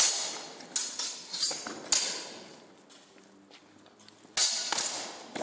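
Steel swords striking in a full-contact sword fight: a quick flurry of about five ringing metal blows, a pause, then another burst of three blows near the end.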